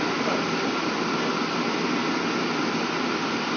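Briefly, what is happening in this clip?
Inside a KiHa 47 diesel railcar, above its re-fitted Komatsu diesel engine.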